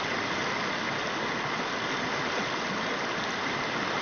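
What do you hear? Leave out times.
Shallow rocky river running over stones in a riffle: a steady rush of water that stays even throughout.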